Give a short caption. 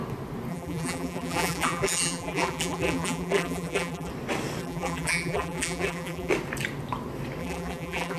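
Someone eating curry rice and cabbage kimchi: chewing and biting with small crunches, and scattered sharp clicks of a spoon and chopsticks against the plate.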